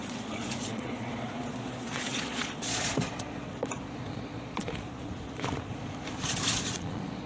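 Hands handling grapevines and netting while picking grape clusters: rustling twice, with several sharp clicks, the loudest about three seconds in. A steady low hum sits underneath.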